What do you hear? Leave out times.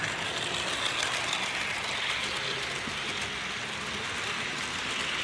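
HO-scale model train, a Lima FS D342 diesel locomotive pulling Rivarossi coaches, running on the track.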